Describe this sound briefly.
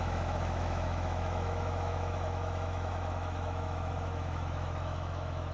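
Fiat 480 tractor's three-cylinder diesel engine running steadily under load while its blade pushes soil.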